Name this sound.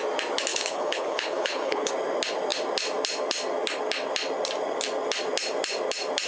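hammer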